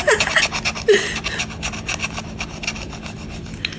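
A woman laughs briefly, then a scratcher tool scrapes the coating off a scratch-off lottery ticket in many quick, faint strokes.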